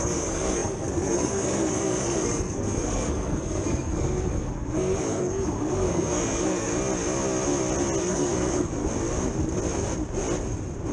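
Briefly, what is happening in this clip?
Dirt late model race car's V8 engine at racing speed, heard from inside the cockpit, its revs rising and falling continuously through the laps.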